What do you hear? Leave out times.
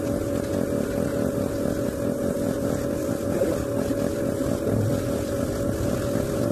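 Small airbrush air compressor running with a steady, even hum while the airbrush sprays paint.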